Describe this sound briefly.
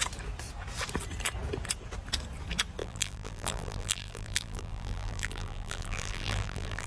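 Close-up mouth sounds of eating a bowl of hot and sour noodles: slurping noodles and chewing, a dense run of sharp wet smacks and clicks, over a low steady rumble.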